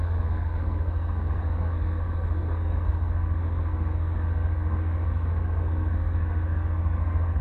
Sound effects > Other mechanisms, engines, machines
A recording of the inside of a train from a recent trip to London using a contact mic.
rumble, train, recording, mic, field, contact